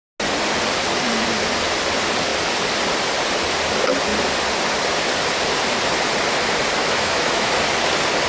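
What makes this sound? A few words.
background noise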